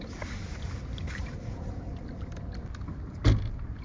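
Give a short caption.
Steady low wind and water noise around a kayak.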